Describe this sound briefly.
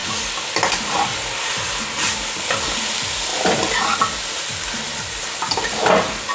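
Beef pieces sizzling in a hot metal pot as meat juice is poured in.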